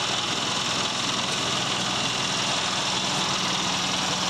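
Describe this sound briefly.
Small stationary diesel engine running steadily, belt-driving a mini stone crusher as stones are fed in and crushed. The level stays even throughout.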